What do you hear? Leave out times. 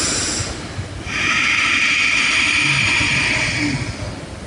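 A woman breathing deeply and slowly close to the microphone, catching her breath after hard cardio.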